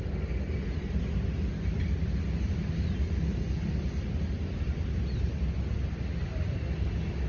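Wind buffeting the microphone outdoors, a steady low rumble throughout, with a few faint short high chirps over it.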